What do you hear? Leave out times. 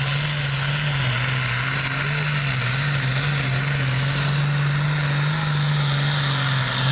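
The turbocharged diesel engine of a Limited Pro Stock pulling tractor runs flat out under full load as it drags the sled, belching black smoke. The engine note holds steady with slight wavering.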